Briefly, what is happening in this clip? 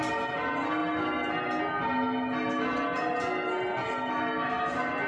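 A ring of six church bells being rung full circle by hand on ropes, each bell striking in turn in a steady, unbroken succession of overlapping, ringing tones.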